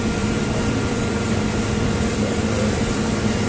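Steady low machine hum with a few constant tones, like a running appliance or motor in a small café.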